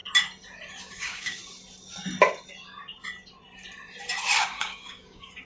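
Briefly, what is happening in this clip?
A steel spoon scraping and clinking against a ceramic bowl and a glass jar in several short, separate bursts as chili pickle is spooned into the jar. A faint steady hum runs underneath.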